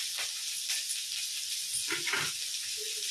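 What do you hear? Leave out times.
Sliced onions sizzling in hot oil in a black iron wok, with a spatula scraping and knocking against the pan as they are stirred.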